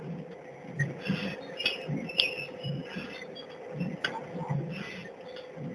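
Horizontal pre-made pouch packing machine running: a steady hum with soft low thuds repeating a couple of times a second, and scattered light clicks and short metallic clinks from its mechanism.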